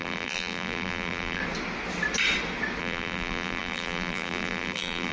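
Spoon and fork clinking against a plate while eating: a few short clinks, the loudest about halfway through.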